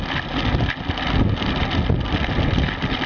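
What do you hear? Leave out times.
Wind rushing and buffeting over the microphone of a camera on a racing bicycle moving at about 22 to 26 mph, a steady, uneven rumble with road noise underneath.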